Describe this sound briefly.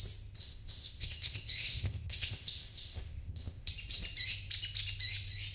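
Male olive-backed sunbird singing in long, rapid, high-pitched twittering phrases, one after another with short breaks between them.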